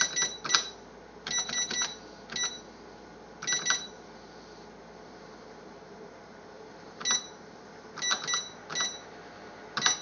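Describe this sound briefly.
Olivetti ECR 7700 cash register keypad beeping with each key press, as letters are keyed in by tapping the same key repeatedly.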